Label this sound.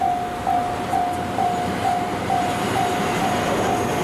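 train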